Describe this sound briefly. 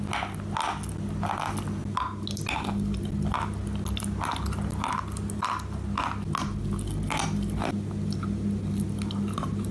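Biting and chewing a bar of dry sawn Belgorod chalk coated in brown clay paste.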